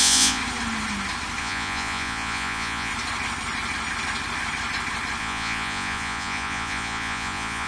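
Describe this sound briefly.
1990 Chevrolet C2500's 6.2-litre V8 diesel cold-starting at around 40 °F.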